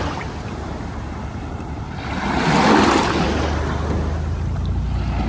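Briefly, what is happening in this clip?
Small waves lapping onto a sandy shore in calm, shallow sea water.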